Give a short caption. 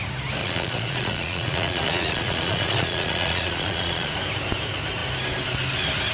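Power drill spinning the 3/8-inch threaded rod that drives the table saw fence along its rail, running steadily.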